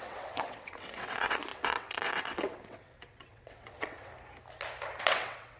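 Commercial upright vacuum cleaner with a steady low hum, its head scraping and clicking as it is pushed across the floor and onto carpet, with a sharper knock a little after five seconds.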